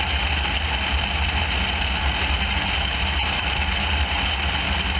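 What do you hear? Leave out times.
Loud, steady wind rushing over a camera mounted under the wing of a light high-wing airplane in flight, with the airplane's engine droning underneath.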